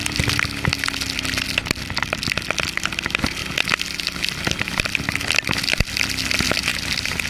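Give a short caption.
Heavy rain striking the camera in a dense patter of sharp ticks, over rushing wind and rain hiss, with the Ducati Hypermotard's L-twin engine running underneath, its pitch rising and falling with the throttle.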